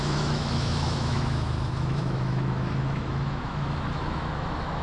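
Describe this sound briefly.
City street traffic at an intersection.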